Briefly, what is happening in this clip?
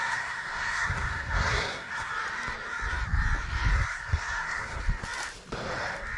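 Crows cawing steadily in a continuous rough chorus, with low rumbling thumps from the microphone being moved about.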